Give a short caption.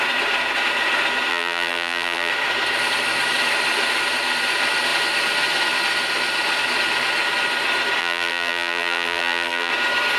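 E1N lathe converted to CNC running.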